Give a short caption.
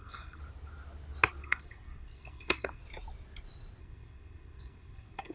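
Outdoor bird calls.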